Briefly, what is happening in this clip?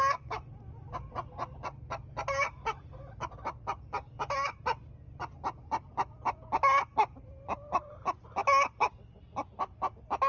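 Chickens clucking steadily.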